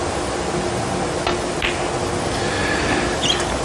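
Two sharp clicks about a third of a second apart, the second louder: a snooker cue tip striking the cue ball, then the cue ball hitting the object ball. A few faint ticks of ball contact follow near the end.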